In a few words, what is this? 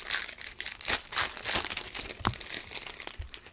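card pack wrapper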